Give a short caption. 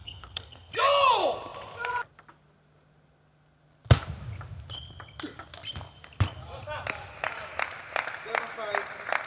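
Table tennis rallies: the ball's sharp clicks off rackets and the table come in quick runs, broken by pauses between points.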